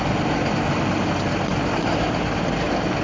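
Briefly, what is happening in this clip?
Green-and-yellow farm tractor's diesel engine running steadily at low revs, with several short sharp clicks scattered over it.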